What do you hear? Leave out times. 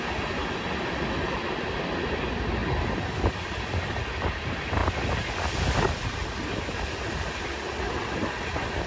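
Freight cars of a Union Pacific manifest train rolling past: a steady rumble of steel wheels on rail with clickety-clack over the joints and a few sharp knocks.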